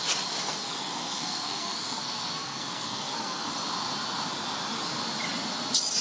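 Steady outdoor background hiss with a faint high, thin insect-like drone. Near the end, a sudden loud, high-pitched burst cuts in.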